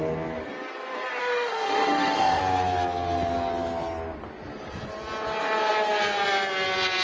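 Endurance superbike race engines at high revs passing by twice. Each pass swells up and drops in pitch as it goes by, the first about one and a half to two and a half seconds in and the second about five and a half to six and a half seconds in.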